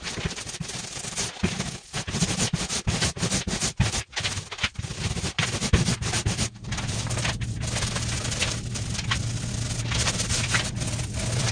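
A paint roller working thick black coating onto plywood: a sticky rubbing hiss in uneven strokes. A steady low hum joins about six and a half seconds in.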